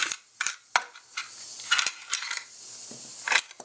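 Steel parts of an SKB Ithaca 900 shotgun being handled and knocked together, giving a string of irregular sharp metallic clicks and clinks.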